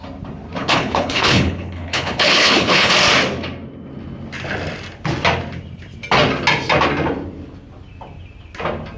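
Cordless drill driving screws into sheet steel in several short, stop-and-start bursts, the longest lasting about a second. The screws hold a new steel body post in place before it is welded.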